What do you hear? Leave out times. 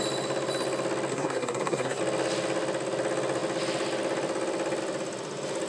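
Vertical milling machine's end mill face-milling a metal workpiece held in a vise, each pass 1 mm deeper: a loud, steady cutting sound with a hum of several steady tones.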